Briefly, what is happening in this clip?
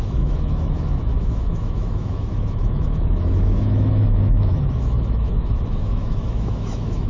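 Car driving, with steady road and engine noise heard from inside the cabin.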